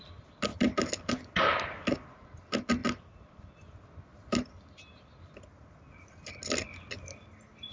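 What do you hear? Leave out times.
Tufted titmouse pecking at seed on a feeder tray.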